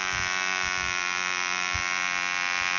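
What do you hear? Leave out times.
Clanford Clan 0.48 cc model diesel engine, a two-stroke compression-ignition engine, running at a steady high buzz while it spins a 7x4 nylon propeller.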